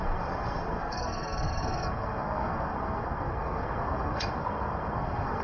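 A phone ringtone sounding once, briefly, about a second in, over steady outdoor background noise; a short high chirp comes near the end.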